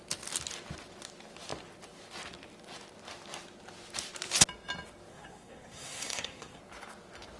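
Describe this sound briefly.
Baking paper crinkling and rustling in irregular bursts as baked cheese flatbread is handled on it, with its crisp crust being pulled apart by hand.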